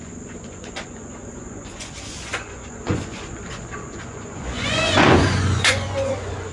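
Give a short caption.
Insects, likely crickets, making a steady high drone throughout.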